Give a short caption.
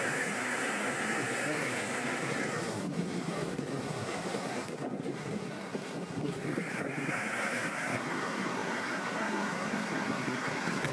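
Wind buffeting the microphone over the steady rush of breaking surf.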